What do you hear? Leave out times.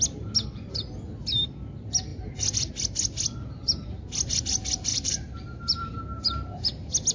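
Young Van Hasselt's sunbird (kolibri ninja) calling.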